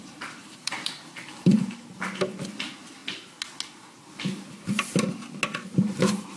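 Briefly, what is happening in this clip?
Fingers pushing and rubbing at the rubber splash guard in the garbage disposal's sink flange, giving irregular light taps, clicks and rubbing noises.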